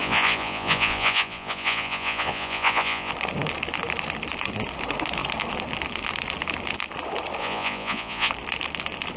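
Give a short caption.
Dense underwater crackle of countless sharp clicks.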